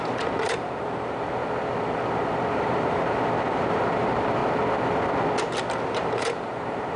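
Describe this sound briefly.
Slide projector running with a steady fan hum.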